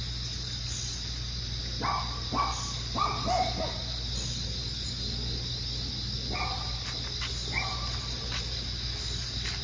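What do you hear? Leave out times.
Dogs barking on and off in clusters over a steady high insect drone.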